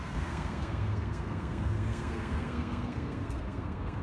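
Street traffic noise: a steady rumble of cars and buses on a busy multi-lane boulevard.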